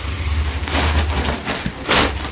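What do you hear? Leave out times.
Cotton saree being handled and opened out: the cloth rustling.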